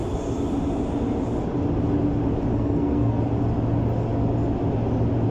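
Berlin U-Bahn type H train running through a tunnel, heard from inside the passenger car: a steady rumble of wheels on rails with a steady low hum.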